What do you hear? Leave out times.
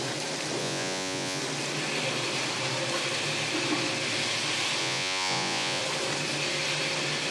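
Pisces trout filleting machine running steadily, its water sprays hissing over a constant mechanical hum.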